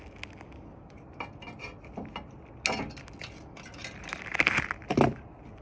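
Scattered metallic clinks and knocks from hand tools working on a mini bike's small engine, a few separate taps and then a louder cluster of knocks about four to five seconds in.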